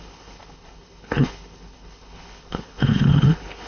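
A man snoring in his sleep: a short snort about one and a half seconds in, then a longer, rattling snore near the end.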